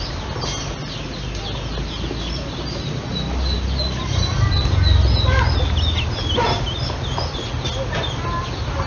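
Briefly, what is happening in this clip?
Ducklings peeping: faint, quick runs of short, high peeps, repeated many times, over a low steady rumble.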